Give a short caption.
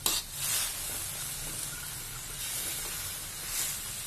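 Long beans being stir-fried in a metal wok: a steady sizzle.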